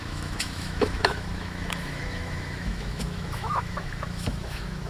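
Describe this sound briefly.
Wooden pestle pounding garlic, red chilies and salt in a large wooden mortar.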